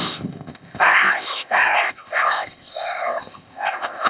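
A man's loud yelps, about four in a row, after a short burst of scuffling and rustling in dry brush as he goes to the ground.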